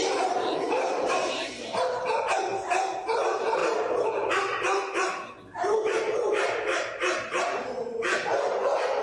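Dogs barking and yelping in a shelter kennel block, many calls overlapping without a break except for a short lull a little past halfway.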